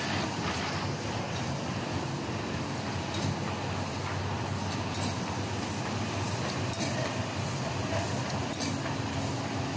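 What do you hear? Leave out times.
FHS-1050 hot and cold laminating machine running: a steady mechanical clatter, with light clicks repeating at a regular pace as sheets feed through.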